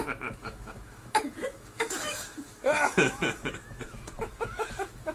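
People chuckling and laughing in short bursts.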